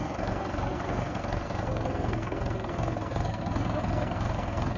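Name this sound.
tractor engine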